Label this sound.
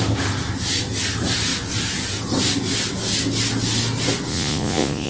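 whiteboard eraser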